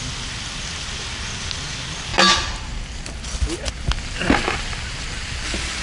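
A few sharp knocks over a steady low hiss. The two loudest come about two and a half and nearly four and a half seconds in, with lighter clicks between them.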